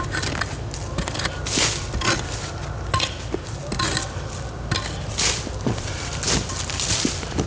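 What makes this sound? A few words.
axe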